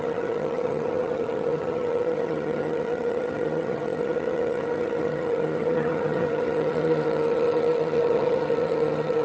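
INVT variable-frequency drive of a solar submersible pump running, giving a steady electrical hum: one constant mid-pitched tone with fainter higher tones over an even background noise.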